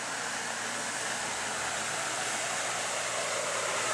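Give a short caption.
Off-road 4x4's engine running under load as the vehicle crawls through deep mud.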